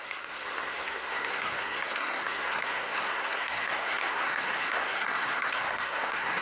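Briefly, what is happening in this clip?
Audience applauding.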